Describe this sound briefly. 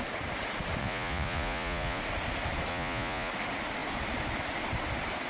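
Bigar waterfall and its stream rushing and splashing over rocks in a steady, even roar of water.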